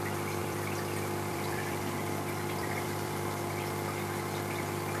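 Aquarium pump running steadily with a low hum, and faint water trickling and bubbling in the tank.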